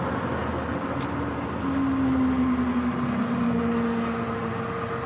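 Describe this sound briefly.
Steady low rumble of a motor vehicle engine running.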